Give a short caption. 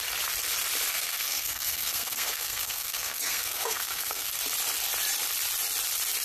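Chopped tomatoes and onions sizzling in hot oil in a metal kadai. A flat spatula stirs and scrapes them, with occasional light clinks against the pan.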